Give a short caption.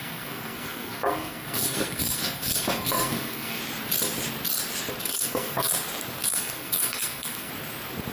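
Scissors cutting through felt: a quiet run of short, irregular snips. Before it, a little soft handling of the felt.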